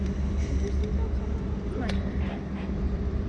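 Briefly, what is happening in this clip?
A steady low hum.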